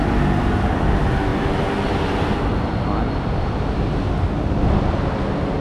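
Road traffic at a wide crossroads: a steady mix of passing vehicles' engines and tyre noise with a strong low rumble.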